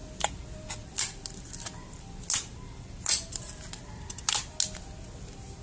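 Fingers squeezing glossy slime out of a thin plastic cup, making about five sharp clicking pops spread over several seconds, the loudest about one and three seconds in.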